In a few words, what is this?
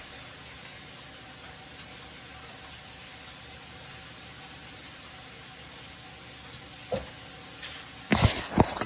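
microwave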